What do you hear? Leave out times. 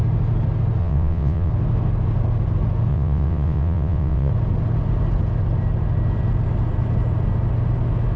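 Peterbilt 389 tanker truck's diesel engine running steadily with a low hum as the truck gets under way.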